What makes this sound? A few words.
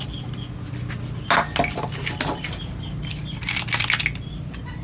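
rivet gun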